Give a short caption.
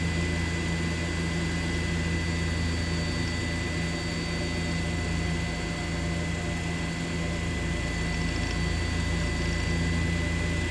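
Steady drone of a helicopter heard from the cabin: an even low hum with a thin, constant high whine over it.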